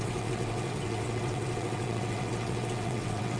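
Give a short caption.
GE Spacemaker WSLS1100 washing machine running with a steady hum.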